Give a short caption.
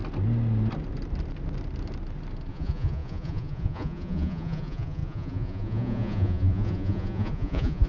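DKW 3=6's three-cylinder two-stroke engine, heard from inside the cabin while driving.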